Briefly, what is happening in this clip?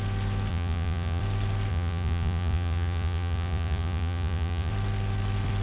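Steady electrical mains hum in the live-cam audio feed: a strong low drone with several fixed higher tones over an even hiss, unchanging throughout.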